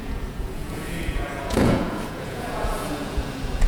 Sound effects > Other mechanisms, engines, machines
Book demagnetizer
Sound of the book security deactivator machine in the library of the Faculty of Arts and Humanities at the University of Porto. Recorded with a Tascam DR-40X
books, library, security